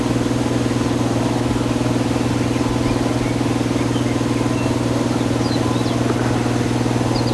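Steady low motor hum that does not change, with a few faint high bird chirps about four seconds in and again near the end.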